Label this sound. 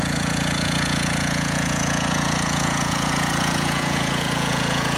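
lawn tractor engine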